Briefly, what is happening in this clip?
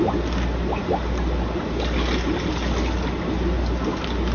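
Water trickling and splashing as fish shipping bags are emptied into an aquarium, with crinkles and clicks from the plastic bags. A low hum runs underneath.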